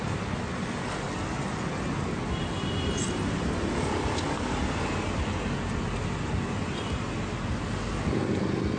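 Steady traffic noise from a busy city road.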